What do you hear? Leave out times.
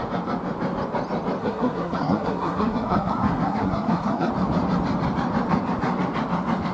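Steam locomotive approaching along the line, unseen, its running sound growing steadily louder.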